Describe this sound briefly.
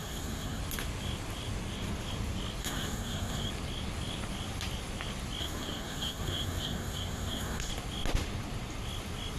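Crickets chirping in a steady pulsing trill, with sharp cracks and pops from a burning fire scattered through it.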